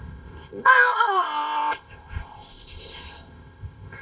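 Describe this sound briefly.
Domestic cat meowing.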